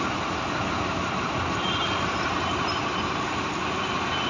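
Tractor engine running steadily, driving a pump that lifts floodwater out.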